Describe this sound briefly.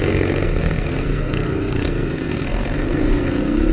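Enduro motorcycle engine heard from on board while riding off-road, the revs rising and falling again and again with throttle and gear changes.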